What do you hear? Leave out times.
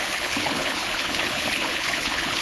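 Small artificial waterfall trickling steadily from a rock feature into a pool of water.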